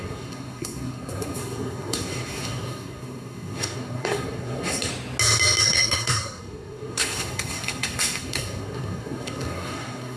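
Metal ladle and spoon clinking and scraping against a glass mixing bowl as cake batter is scooped, with scattered clicks and a quick run of ringing clinks about five seconds in as the loudest part. A steady low hum runs underneath.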